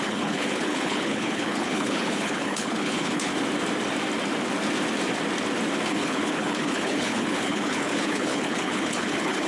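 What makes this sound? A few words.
gear mechanism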